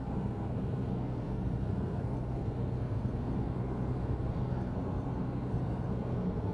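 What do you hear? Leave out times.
Steady in-cabin road and engine noise of a Honda N-BOX Custom kei car, its 660 cc turbocharged three-cylinder engine cruising at highway speed.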